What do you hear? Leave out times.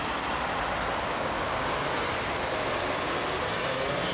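Steady rushing background noise of road traffic, with a vehicle's engine passing.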